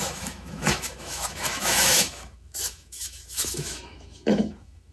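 Foam packaging being handled and cut away by hand: rubbing and scraping with a few sharp clicks, and a soft thump about four and a half seconds in.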